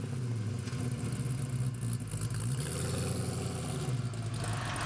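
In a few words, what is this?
car engine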